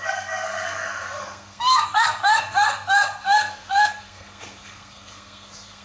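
Infant macaque crying: a fainter wavering call, then a run of seven short, loud, high-pitched cries, each rising and falling in pitch, about three a second.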